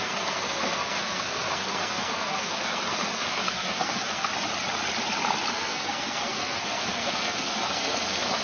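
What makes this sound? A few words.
stream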